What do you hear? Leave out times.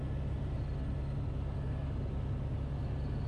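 Helicopter engine and rotor running with a steady drone, heard from inside the cabin.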